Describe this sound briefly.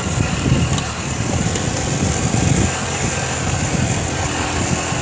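Motorcycle running along at speed on a dirt track: steady engine and road noise with a few short knocks.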